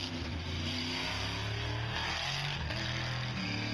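1972 Ford Bronco tuff truck's engine revving as it runs the dirt course. The engine note dips briefly a little under three seconds in, then climbs again.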